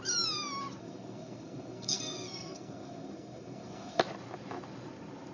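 A black kitten about six and a half weeks old mewing twice, two short high calls that fall in pitch. A sharp click follows about four seconds in, with a fainter one just after.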